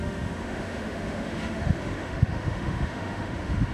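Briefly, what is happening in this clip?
A steady low engine rumble, as of a vehicle idling, with wind buffeting the microphone in uneven low thumps.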